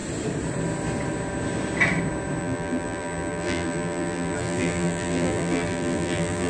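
Plastic injection moulding machines running: a steady mechanical hum with several steady tones, and one sharp clack about one and a half seconds in.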